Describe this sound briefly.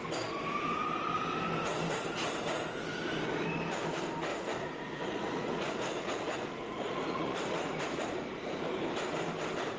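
R179 subway train pulling out of the station and rolling past, its cars clicking over the rail joints.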